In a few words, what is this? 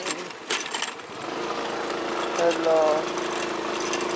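scooter engine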